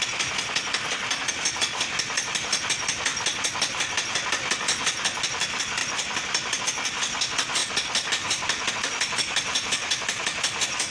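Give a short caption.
Forging power hammer running and pounding a red-hot steel sickle blank with rapid, regular blows.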